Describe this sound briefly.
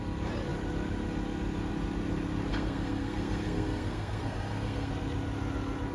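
Diesel forklift engine running steadily as it moves cargo containers on the quay.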